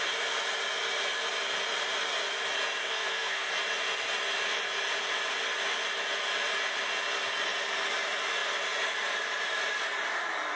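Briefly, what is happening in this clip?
Vacuum cleaner running loudly and steadily, sucking leftover glass fragments from a burst bulb out of the crevices inside a lighting fixture.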